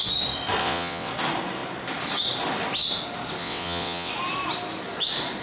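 Canaries in a cage giving short chirping calls, about four in a few seconds.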